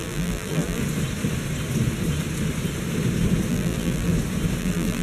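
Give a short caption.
Steady rain falling.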